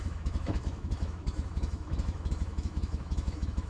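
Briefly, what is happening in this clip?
Small boat motor running steadily with a rough, clattery note.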